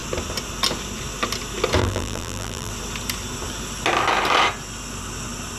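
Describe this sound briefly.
Metal plate gripper clicking and clattering against a plate as it is set down in a bamboo steamer basket.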